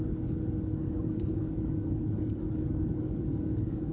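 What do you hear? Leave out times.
Cabin noise of a Boeing 737-700 on final approach, heard from a seat beside the wing: the CFM56 turbofan engines running steadily, a loud, even rumble with a steady droning tone.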